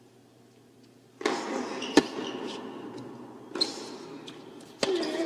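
A second and a half of silence, then a tennis rally on an indoor hard court: the ball bouncing and being struck with rackets, with a sharp hit about one and a half seconds in and further hits about three and a half and four and a half seconds in.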